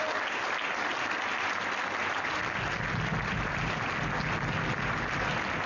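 Audience applauding steadily, with a low rumble joining about three seconds in.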